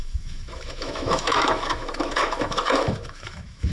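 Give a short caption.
Gloved hands working on the wiring inside an electric water heater's open terminal compartment: irregular clicks, rubbing and light knocks of plastic and wire.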